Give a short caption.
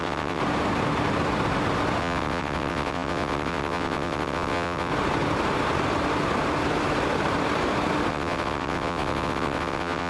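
Steady drone of an RC foam airplane's motor and propeller in cruising flight, mixed with wind rush over the onboard camera's microphone. A steady hum holds one pitch throughout, with no change in power.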